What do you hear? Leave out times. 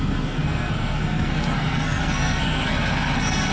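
A diesel engine idles steadily under everything: the mini excavator standing by with its arm rigged to the ditched pickup.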